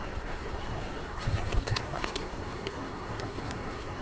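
Soft crinkling of a foil-lined fast-food burger wrapper and the quiet sounds of eating, with a few faint ticks over a steady low hum.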